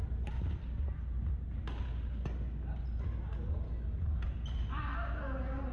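Badminton rackets hitting a shuttlecock during a rally, sharp pops spaced about half a second to a second apart, over a steady low rumble. Near the end the hits stop and people's voices take over.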